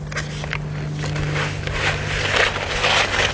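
An OSRAM TyreInflate 12 V tyre compressor being handled while switched off: scattered plastic clicks and rubs, busier about two to three seconds in, over a steady low hum.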